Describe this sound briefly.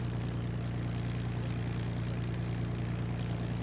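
Propeller aircraft's piston engine running steadily at low speed.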